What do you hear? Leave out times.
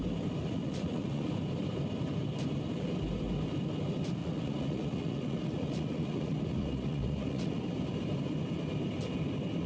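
Steady cabin noise of an Airbus A320-200 in flight, the even rush of its jet engines and the airflow past the fuselage heard from a window seat.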